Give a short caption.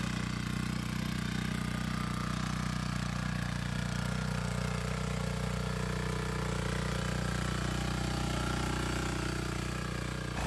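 Micojet diesel walk-behind power tiller engine running steadily while tilling wet soil.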